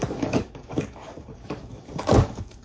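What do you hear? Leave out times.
A large cardboard box being handled and opened by hand: cardboard scraping and rustling with irregular knocks.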